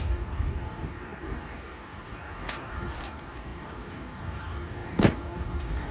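Ceremonial honor guards' drill: several sharp clacks over a steady low rumble, the loudest and deepest about four and a half seconds in.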